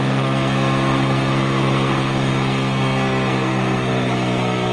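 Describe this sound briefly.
Suzuki GSX-S150's single-cylinder four-stroke engine running steadily at cruising speed, heard from the rider's seat with wind noise on the microphone.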